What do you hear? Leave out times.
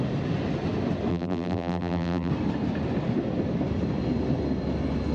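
The French 140 C 38, a 2-8-0 steam locomotive, approaches and passes at speed.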